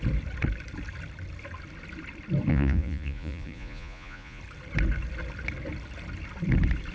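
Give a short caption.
Water rushing and slapping against the hull of a Laser sailing dinghy as it sails through chop.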